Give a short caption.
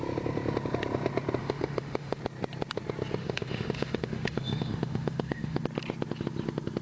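Motorcycle engine running steadily close by.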